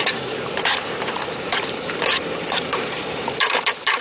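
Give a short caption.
A dog lapping water from a travel bottle's fold-out trough, a patter of small quick ticks.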